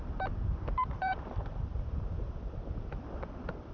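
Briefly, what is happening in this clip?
Quest Q40 metal detector giving short target beeps as its coil sweeps over sand, mostly at one mid pitch with an occasional lower tone. A few scattered beeps come first.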